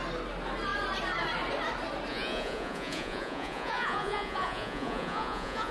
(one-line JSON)
{"title": "mettmann, schule, schüler in der pause - mettmann, schule, schueler in der pause", "description": "aufnahme in der schulpause auf dem schulgelaende\nproject: social ambiences/ listen to the people - in & outdoor nearfield recordings", "latitude": "51.25", "longitude": "6.97", "altitude": "125", "timezone": "GMT+1"}